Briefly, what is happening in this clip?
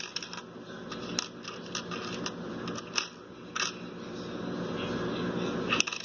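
Lincoln cents clicking and clinking against each other and the wooden tabletop as a hand sorts through a roll of pennies. The sharp clicks come scattered, some in quick little clusters, with short pauses between.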